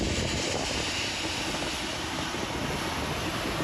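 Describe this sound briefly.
Boeing 777-300ER's twin GE90-115B turbofans at takeoff power on the takeoff roll, a steady jet rumble.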